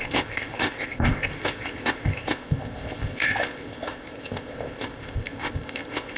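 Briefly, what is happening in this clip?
Close-miked eating of instant noodles.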